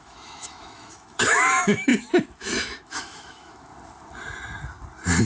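A man coughing and clearing his throat: a harsh burst about a second in, a few short coughs after it, and another short throaty sound near the end.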